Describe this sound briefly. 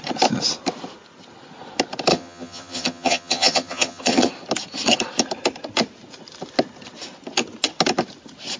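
Irregular metallic clicks and clinks from a hand tool and ring terminals being worked onto a car battery's terminal posts, fastening a battery-charger pigtail.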